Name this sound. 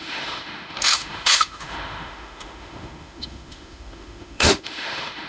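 shotgun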